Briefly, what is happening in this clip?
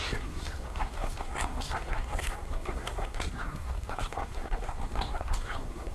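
Close-miked eating: crisp papad (poppadoms) being bitten and chewed, a dense, irregular run of crunching crackles.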